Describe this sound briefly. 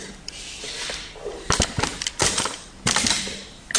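Several sharp, irregular clicks and knocks, some in quick clusters, with rustling between them.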